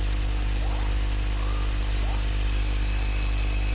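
Steady low electrical hum with faint hiss: the background noise of the lecture recording.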